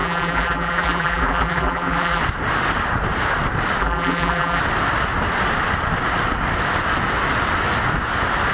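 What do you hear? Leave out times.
Steady road and wind noise of a car driving at highway speed, an even rushing hiss with no change throughout.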